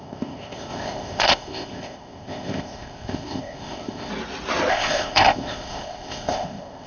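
Two sharp double clicks or knocks about four seconds apart, over faint room noise.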